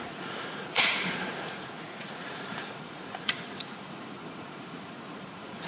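One sharp knock with a short ringing decay about half a second in, then two faint clicks, over quiet room tone.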